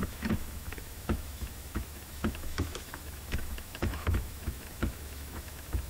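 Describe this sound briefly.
Computer keyboard typing: quick, irregular key clicks with short pauses, over a low steady hum.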